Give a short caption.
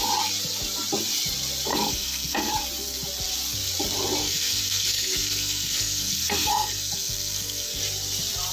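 Mixed vegetables and ground spices sizzling in oil in a nonstick wok as a spatula stirs them.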